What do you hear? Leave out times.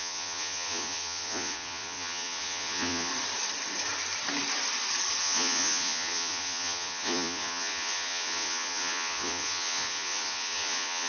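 Marinated chicken pieces sizzling as they are sautéed in masala in a non-stick kadai, with a wooden spatula scraping and turning them against the pan. A steady sizzling hiss is flecked with small scrapes, while the marinade's water is still cooking off.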